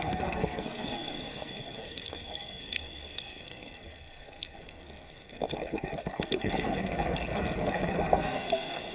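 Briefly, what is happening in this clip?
Scuba diver breathing through a regulator underwater.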